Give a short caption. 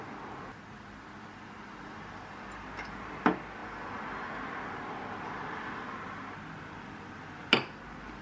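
Metal spoon clinking on a ceramic bowl while Greek yogurt is spread and toppings are added.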